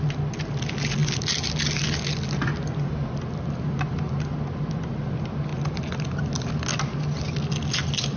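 Clear plastic film crinkling and crackling as it is peeled and handled against a computer's plastic housing, with a few sharp plastic clicks near the end, over a steady low hum.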